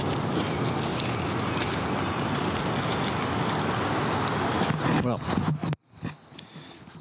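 A bird repeating short, high, falling calls every second or so over a loud steady rushing noise; the rushing cuts off abruptly about five and a half seconds in.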